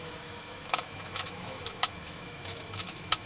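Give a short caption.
Irregular clicks and light clatter of small plastic electrical parts, relay sockets and terminal blocks, being handled, pulled from a plastic bag and set down on a steel worktable and into a control panel.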